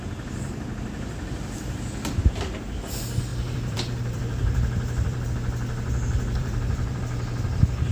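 Built-in electric oven door pulled open about two seconds in, with a knock and a few clicks, over the steady low hum of the running oven, which grows louder once the door is open.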